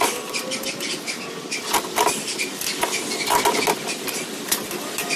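Scattered sharp metallic clicks and clinks of a breaker bar and socket on cylinder head bolts as they are cracked loose, about eight in all, the loudest a quick pair near the middle.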